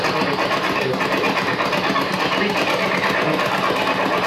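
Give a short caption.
PSB-11 spirit box sweeping through radio frequencies: a steady, rapidly chopped radio static with brief snatches of station audio, from the device's speaker.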